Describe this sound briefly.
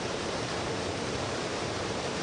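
Small waterfall pouring into a rock pool: a steady, unbroken rush of water.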